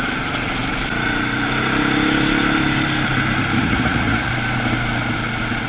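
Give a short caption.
Single-cylinder dual-sport motorcycle engine running as the bike rides a dirt road, heard faintly from the bike's own camera.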